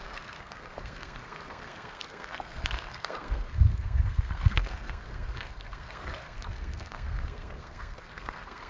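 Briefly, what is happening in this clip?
Rustling and small clicks of gloved hands handling gear and a freshly caught catfish at the water's edge, over a steady outdoor hiss.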